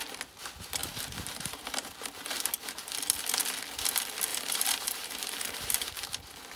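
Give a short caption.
Plastic bag crinkling as small gravel-like granules trickle and patter out of it into the retro-fit pond bottom drain's dome to fill it, with a steady, crackly rustle.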